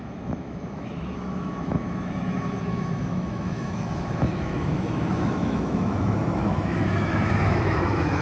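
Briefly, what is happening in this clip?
Airliner engine noise from aircraft on low approach.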